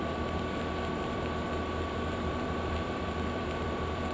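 Steady hiss of a TIG welding arc from an Everlast MTS251si during an overhead fillet weld, with a thin steady high whine over it.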